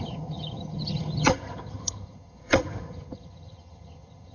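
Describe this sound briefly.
Metal espresso filter basket from a Cera+ Pro portable espresso machine knocked upside down against the top of a plastic barrel to dump the spent coffee puck.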